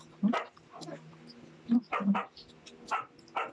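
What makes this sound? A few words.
dog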